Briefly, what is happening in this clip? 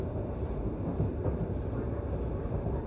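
Yokohama Municipal Subway 3000A subway train with Mitsubishi GTO-VVVF control running between stations, heard inside the passenger car.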